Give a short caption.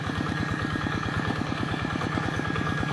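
Single-cylinder diesel engine of a two-wheel hand tractor running steadily with a rapid, even firing beat as the tractor works through the mud of a flooded rice paddy.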